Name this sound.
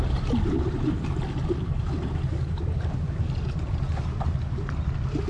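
wind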